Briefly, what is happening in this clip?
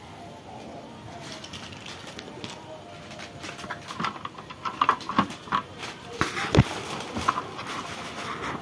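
Handling noise of a computer motherboard being worked loose and lifted out of its sheet-metal chassis.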